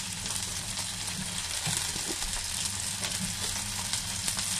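Chopped onion, garlic, tomato and peas sautéing in oil in a pan, a steady sizzling hiss with fine crackles.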